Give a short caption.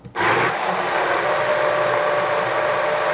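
Portable rechargeable personal blender running steadily with a fixed whine, blending a fruit smoothie with strawberries, bananas and ice.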